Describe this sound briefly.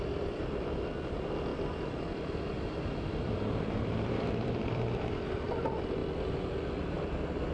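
Motorcycle riding on the road: the engine runs steadily under loud road and wind noise.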